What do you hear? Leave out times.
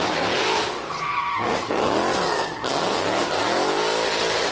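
A drift car's engine revving hard, its pitch rising and falling again and again as the car is worked through a slide.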